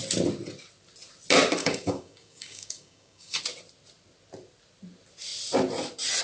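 A long wooden ruler being handled on a sheet of pattern paper: shifted and set down in short bumps, with one sharp knock a little over a second in. Near the end comes a longer stretch of scraping and paper rustle as a marker is drawn along the ruler.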